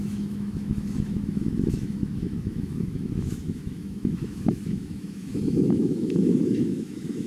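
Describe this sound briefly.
Wind buffeting the microphone in rough low rumbles, over a steady low hum.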